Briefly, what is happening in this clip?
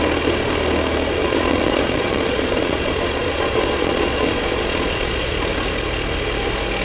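Handheld power tool cutting through a rolled-up roll of galvanized steel hardware cloth, running steadily with a metallic rattle and a few louder spells as it bites into the wire.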